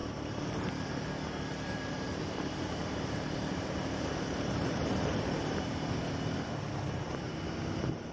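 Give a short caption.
Motorcycle engine running at a steady pace while riding, with wind rushing over the microphone.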